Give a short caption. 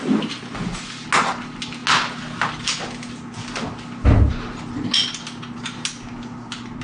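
Scattered clicks, knocks and rustles of an oscillating multi-tool and its soft carrying case being handled.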